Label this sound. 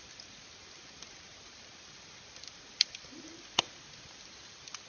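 fire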